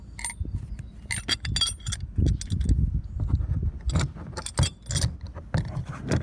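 Small steel anchor plates and a washer clinking together and against a hard surface as they are picked up and handled, in a string of short, irregular metallic clinks.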